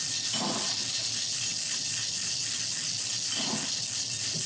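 Cocktail shaker with ice being shaken: a steady rushing hiss of ice and liquid churning inside the shaker. This is the wet shake with ice that follows the dry shake.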